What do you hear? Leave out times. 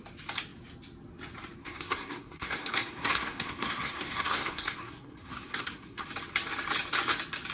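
Crinkling and rustling of MRE plastic pouches being handled and worked into the flameless ration heater bag.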